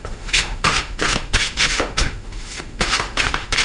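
A deck of tarot cards being shuffled by hand: a quick run of short papery swishes, about four a second.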